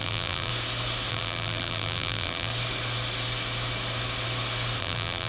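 Hot air rework station blowing a steady hiss with a low hum underneath, heating a CD3217 chip on a MacBook logic board to reflow its solder joints.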